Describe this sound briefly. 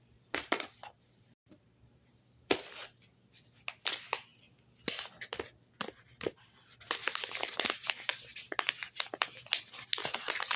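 Paper crinkling and tearing as a handmade paper blind bag is handled and torn open.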